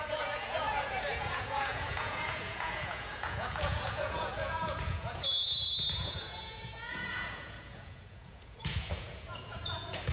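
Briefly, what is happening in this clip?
Indoor volleyball play: the ball being struck and bouncing on the hardwood court, a few short high sneaker squeaks, and indistinct calls and chatter from players and spectators, echoing in the gym.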